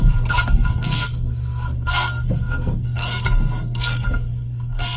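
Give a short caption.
Hand ratchet clicking in short uneven strokes as it drives a Time-Sert counterbore cutter into the stripped spark plug hole of an aluminium Ford Triton cylinder head, with a faint steady ring under the clicks.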